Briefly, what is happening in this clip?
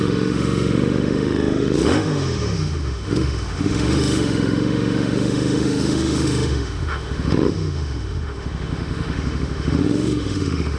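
Motorcycle engines running, the pitch dipping and rising several times as the revs change.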